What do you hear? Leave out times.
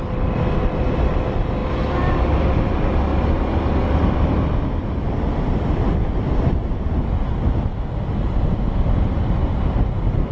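Honda XR125 trail bike's single-cylinder four-stroke engine running while riding, under heavy wind rumble on the microphone.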